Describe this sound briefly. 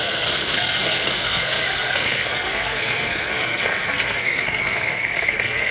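Battery-powered toy trains running on plastic track: a steady small-motor whine with gear and wheel rattle.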